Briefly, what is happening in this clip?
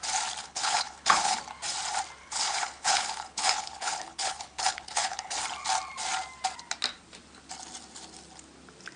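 Popped popcorn being stirred and tossed in a frying pan with a silicone spatula.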